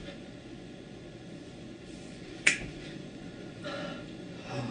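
A single sharp finger snap about two and a half seconds in, with two much fainter short sounds near the end.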